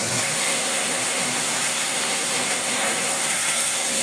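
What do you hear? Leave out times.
Walinga 7816D Ultra-Vac grain vacuum running under load, its positive displacement blower conveying corn.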